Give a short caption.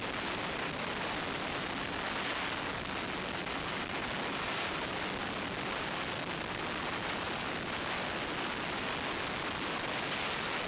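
Motorboat running at speed, its engine a steady drone under heavy wind buffeting on the microphone and rushing water, loud and unbroken throughout.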